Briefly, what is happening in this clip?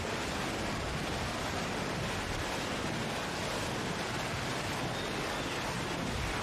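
Steady, reverberant wash of splashing water from a field of swimmers racing butterfly in an indoor competition pool, with faint shouting voices around the deck now and then.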